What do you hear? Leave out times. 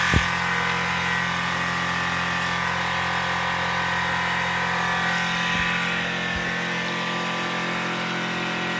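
Compressed air blowing steadily through a blow-off nozzle: a continuous hiss with steady tones in it.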